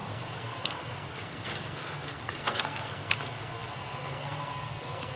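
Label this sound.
ambience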